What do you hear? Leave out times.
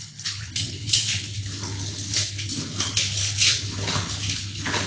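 Kitchen tap running into a stainless steel sink while glasses and steel cups are rinsed by hand under the stream, with the water splashing and dishes clinking now and then.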